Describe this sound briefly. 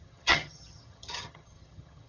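Tile adhesive being worked with a spatula.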